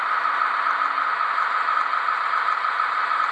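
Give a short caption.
HO-scale model train running past: the steady whir and rolling rattle of a Trix model diesel locomotive and its tank wagons on the track.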